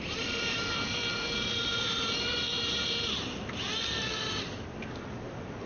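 Remote-control toy excavator's small electric gear motors whining as it works its arm: one steady run of about three seconds that rises in and falls off, then a shorter run about a second later.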